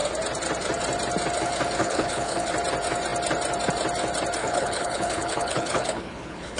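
Home sewing machine stitching a row of twin-needle pintucks, its motor picking up speed slightly at the start and then running steadily. It stops abruptly about six seconds in, followed by a single click.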